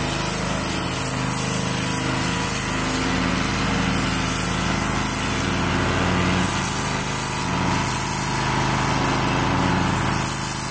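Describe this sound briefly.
Small gas engine of a pressure washer running steadily under load, with the hiss of the high-pressure water spray.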